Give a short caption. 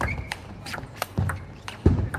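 Table tennis rally.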